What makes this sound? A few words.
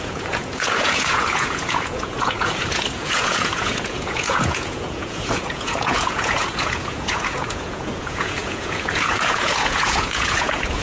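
mud sloshing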